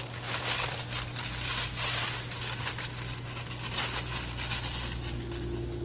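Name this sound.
plastic bag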